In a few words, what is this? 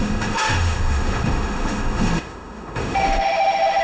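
telephone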